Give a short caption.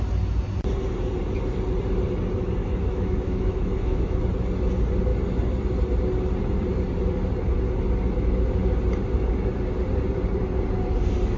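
A large Sardinia Ferries car ferry's engines running as a steady low rumble with a humming tone, growing slowly louder as the ship comes closer.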